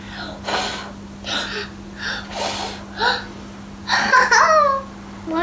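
A child blowing short puffs of breath at a bowl of pancake batter, about five puffs over three seconds, then a brief high child's vocal exclamation.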